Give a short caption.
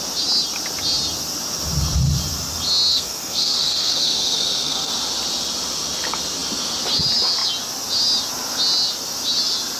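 Insects singing steadily in a high, even drone.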